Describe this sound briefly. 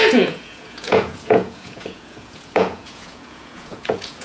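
A spatula knocking several times against a plastic mixing bowl while cream cheese and sour cream are stirred together, in short sharp knocks spaced unevenly.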